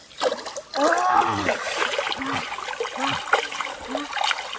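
Legs wading through knee-deep river water: sloshing splashes with a hollow gulping plunk at each stride, falling in pitch, about one a second.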